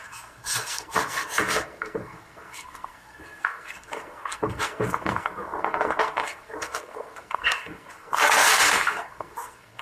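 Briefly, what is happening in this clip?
Rustling and crinkling of air-conditioner refrigerant pipes, foam insulation and hose being handled and bundled by hand, in many short irregular strokes.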